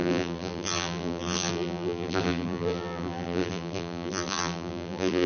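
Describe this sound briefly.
A person eating by hand: irregular chewing and mouth smacks, with a few sharper clicks.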